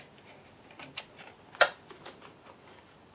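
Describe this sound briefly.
Thin metal die-cutting dies clicking and clinking against each other and on the work surface as they are sorted and placed by hand.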